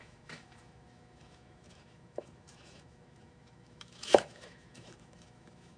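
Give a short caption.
A kitchen knife cutting an apple.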